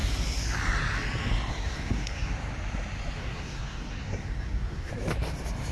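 Outdoor background noise: a steady hiss and low rumble that slowly fades, with a couple of faint clicks.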